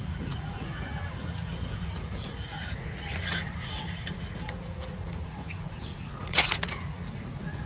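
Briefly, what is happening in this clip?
Crickets singing a steady high-pitched drone without pause, with a few sharp clicks.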